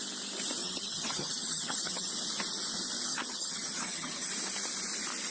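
Steady high-pitched hiss of outdoor forest ambience, with a few faint scattered ticks.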